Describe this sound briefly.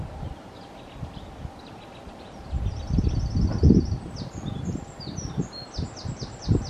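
Gusty wind noise on the microphone.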